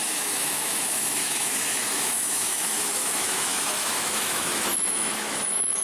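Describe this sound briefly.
Double-decker bus pulling in to a stop on a rain-soaked road: the steady hiss of rain and tyres on wet tarmac under the bus's engine, growing louder as it passes close.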